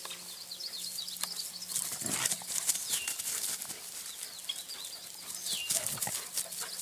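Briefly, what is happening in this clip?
A small dog and a large dog play-fighting on grass.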